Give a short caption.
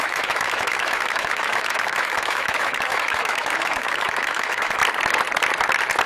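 A small crowd applauding: dense, fast hand clapping that keeps up steadily throughout.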